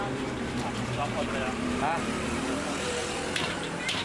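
Dough sticks deep-frying in a wok of hot oil, sizzling, with a sharp metal knock near the end as the wire strainer of fried dough is tipped onto the draining rack. Voices and a motor vehicle engine running in the street.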